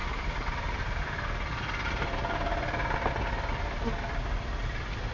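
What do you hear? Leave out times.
Honey bees buzzing around open hive boxes, with a fluctuating wind rumble on the microphone.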